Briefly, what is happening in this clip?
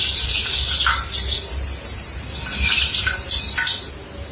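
Granulated sugar poured in a steady stream into a stainless-steel saucepan of milk.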